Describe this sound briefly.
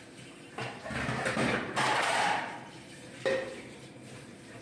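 Dishes clattering as plates are washed at a steel sink and set into a wire dish rack, in four bursts of clinking with short lulls between.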